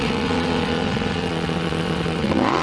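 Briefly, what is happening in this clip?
SSR Motorsports SR300 dirt bike's single-cylinder engine, breathing through its stock exhaust, idling steadily just after a cold start.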